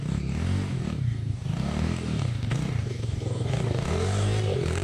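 Small single-cylinder Honda CRF100 dirt bike engine revved up and down over and over, about once a second, as the bike is worked over rocks in a creek bed.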